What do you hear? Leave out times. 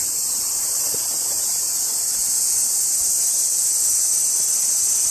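Dense, steady chorus of insects calling in a high-pitched continuous trill, slightly thinning in its highest part late on.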